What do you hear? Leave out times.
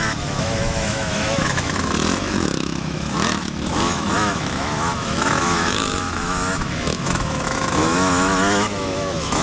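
Two-stroke Yamaha YZ125X dirt bike engine ridden hard, its pitch rising and falling over and over as the throttle is opened and chopped, with brief drops between pulls.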